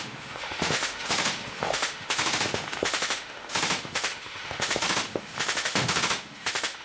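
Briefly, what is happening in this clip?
German MG42 machine gun firing repeated short bursts, over a steady background of further gunfire.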